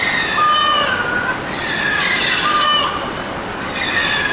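A run of about five high-pitched bird calls, each with a stepped, falling pitch, over a steady background hiss.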